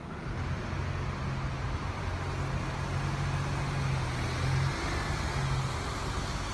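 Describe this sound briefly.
Diesel city bus engines: a Volvo double-decker bus pulling away.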